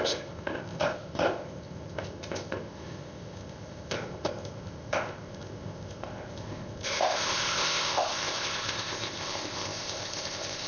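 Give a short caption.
Scattered clinks and taps of a utensil in a bowl or pan.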